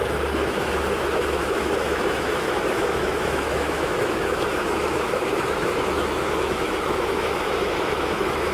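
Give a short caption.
Shallow stream running over stones, a steady babble of flowing water.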